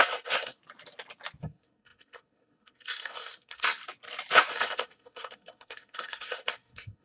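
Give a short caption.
Foil and plastic trading-card pack wrappers crinkling and tearing as packs are handled and opened, in several bouts of close crackling with short pauses between, over a faint steady hum.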